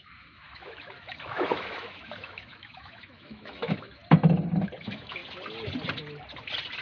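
Water trickling and splashing as a wet fishing net is lifted and handled by hand, with a louder thump about four seconds in.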